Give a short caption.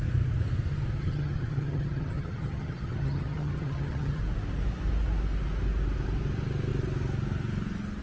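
Street traffic.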